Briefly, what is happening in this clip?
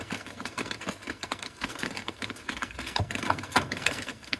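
Rain falling on an umbrella held overhead: a dense, irregular tapping of drops that keeps on steadily.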